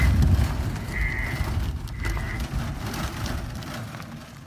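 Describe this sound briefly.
Self-propelled VSP 14000 portable power unit driving itself on its wheels, with a steady hum from its drive and the gritty crunch of tyres rolling over dirt and gravel.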